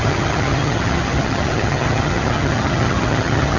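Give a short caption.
Large waterfall and rapids, white water pouring over rock ledges: a loud, steady rushing noise, heaviest in the low end.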